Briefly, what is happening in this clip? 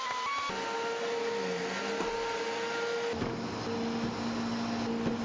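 Eureka upright vacuum cleaner running on carpet: a steady motor whine over the rush of airflow.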